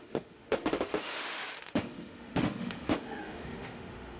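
Aerial firework shells bursting overhead: a quick run of sharp booms in the first second with a crackling hiss between them, then single booms about every half second until roughly three seconds in.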